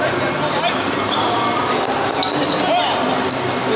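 Football being kicked and bouncing on a hard five-a-side court: several sharp knocks spread through the moment, over players' shouts and calls.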